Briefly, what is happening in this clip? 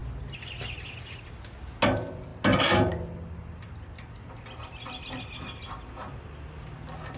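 Metal hand-tool work on a leveling caster being fitted to a steel stand leg.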